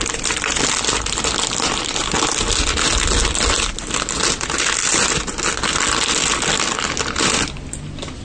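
Packaging of a replacement printer pickup roller module crinkling as it is unwrapped by hand: a dense, irregular crackle that stops about a second before the end.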